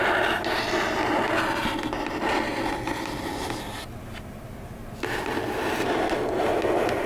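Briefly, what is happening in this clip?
Long fingernails scratching slowly across a printed cardboard box, a slow, deep scratching with scattered light nail clicks.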